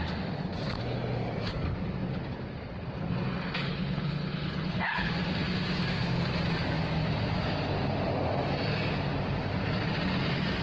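Ford 5.4-litre V8 gas engine idling steadily. A dog barks once near the start and again about four and a half seconds in, with a few sharp clicks between.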